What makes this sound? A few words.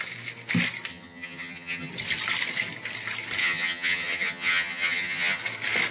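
faucet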